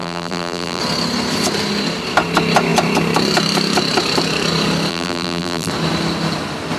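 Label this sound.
knife chopping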